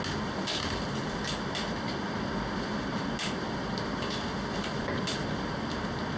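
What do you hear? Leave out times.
Scattered light clicks of computer keys, about eight at irregular spacing, over a steady faint hiss.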